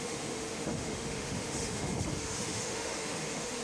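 SMRT C151B metro train standing at the platform with its doors open, its onboard equipment giving a steady hum with a constant mid-pitched tone.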